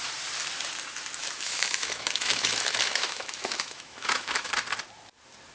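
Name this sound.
plastic bag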